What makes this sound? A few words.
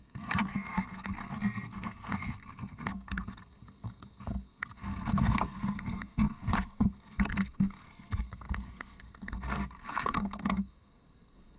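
model boat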